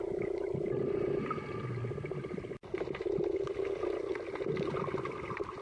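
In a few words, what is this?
ocean waves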